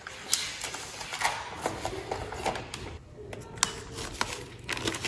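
Scattered light clicks and taps of metal parts being handled as a main bearing shell is pressed into its saddle in a Honda D16 engine block.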